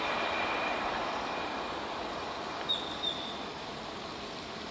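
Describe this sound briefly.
Passenger train running along the track and moving away, its rumble slowly fading.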